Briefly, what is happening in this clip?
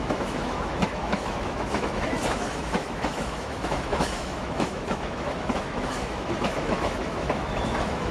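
Narrow-gauge railroad passenger car rolling along the track, heard from inside the open-sided car: a steady rumble of wheels on rail with frequent clicks and clacks.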